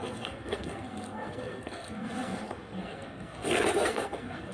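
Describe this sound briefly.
Close-up chewing and mouth sounds of a person eating soft, saucy mutton fat curry with rice by hand: wet smacking and squishing with many small clicks.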